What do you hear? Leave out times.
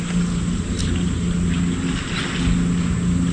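Boat-mounted electric trolling motor humming steadily.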